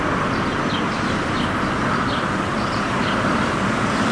Bezalel/Buber, Jerusalem - Mount Scopus, Jerusalem
Mount Scopus, Jerusalem
Highway, birds, breeze.
1 April 2019, 11:15